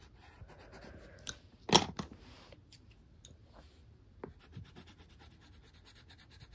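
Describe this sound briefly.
Colored pencil scratching faintly on paper in quick repeated shading strokes, with a few sharp clicks.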